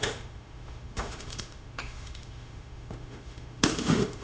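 Small cardboard box being handled: a few light knocks and rustles, then a louder spell of scraping near the end as the box is worked open.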